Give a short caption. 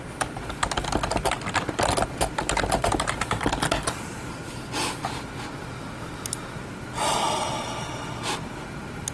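Typing on a computer keyboard.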